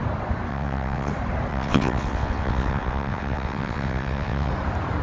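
Steady low vehicle rumble, with one sharp click about two seconds in.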